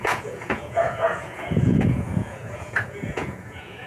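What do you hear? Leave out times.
Workout timer app's countdown.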